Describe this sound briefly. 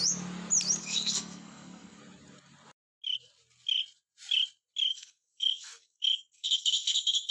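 Caged long-tailed shrike singing hard.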